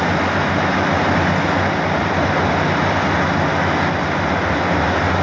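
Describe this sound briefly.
Steady mechanical drone of heavy diesel machinery, with a low engine hum and no distinct impacts, from a Komatsu PC350 crawler excavator digging in broken rock.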